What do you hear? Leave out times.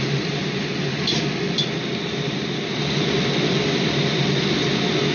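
Metal spatula clinking and scraping against a wok while cabbage is stir-fried.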